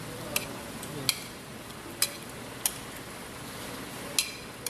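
Metal spoon clinking and scraping against a ceramic plate, about six sharp clinks spread out over a few seconds, over a steady background hum.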